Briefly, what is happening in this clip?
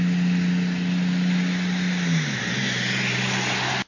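A fire truck's diesel engine pulling away under load, its pitch climbing and dropping back in steps as the automatic transmission shifts.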